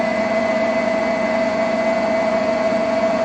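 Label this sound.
washing machine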